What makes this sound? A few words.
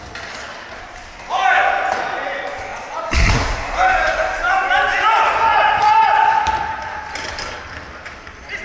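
basketball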